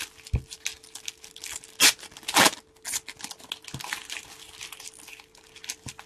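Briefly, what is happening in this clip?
Foil trading-card pack wrappers being torn open and crumpled by hand, an irregular run of sharp crinkles and rips.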